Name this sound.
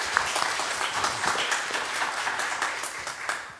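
crowd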